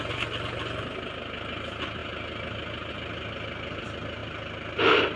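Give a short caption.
Mahindra 415 DI tractor's diesel engine running steadily while its hydraulic tipping trolley is raised to dump a load of soil.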